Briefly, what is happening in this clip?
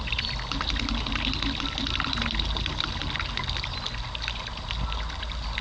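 Water splashing and gurgling along the hull of a canoe under way, with many small splashes.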